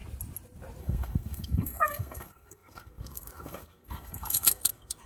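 Two Siberian huskies play-fighting: scuffling and irregular thumps on the dirt, with one short, wavering whine about one and a half seconds in.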